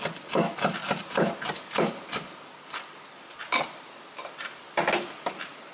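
Kitchen knife slicing a banana on its peel, with a quick run of light taps against the countertop in the first couple of seconds. Then come a few scattered soft knocks as the slices go into a wooden bowl, and a short scraping noise near the end.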